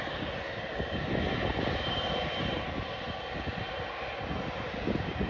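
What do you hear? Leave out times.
Jet engines of a Boeing 777-200LR airliner, its two GE90 turbofans, running as the aircraft rolls along the runway after landing. A steady rushing noise with a faint high whine.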